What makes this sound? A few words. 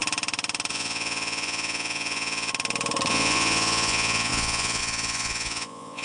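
drill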